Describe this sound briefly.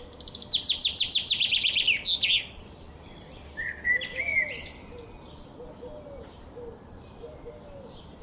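Songbirds singing: quick chirps and warbled notes with a fast trill.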